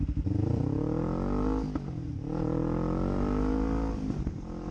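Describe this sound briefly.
Kawasaki sport motorcycle's engine running on the road, climbing in pitch as it accelerates and dropping as it eases off.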